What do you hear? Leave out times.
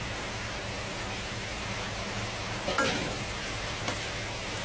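Eggs frying in oil in a wok, a steady sizzle.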